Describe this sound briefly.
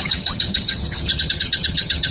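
Night chorus of crickets and other insects.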